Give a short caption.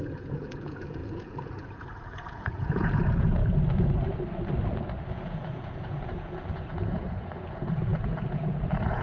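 Underwater sound of a scuba diver breathing through a regulator.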